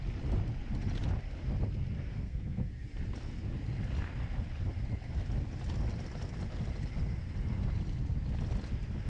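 Wind rushing and buffeting on a GoPro Max 360 camera's microphone during a fast downhill mountain-bike run, mixed with the rumble of tyres on a hard-packed dirt trail and scattered knocks and clatter from the bike over the bumps.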